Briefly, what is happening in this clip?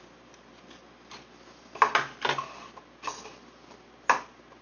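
Light, irregular wooden taps and clicks as a small wooden dollhouse cabinet is handled and set down on a tabletop, some single and some in short clattery clusters.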